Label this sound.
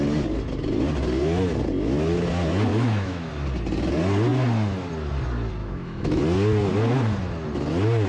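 dirt bike engine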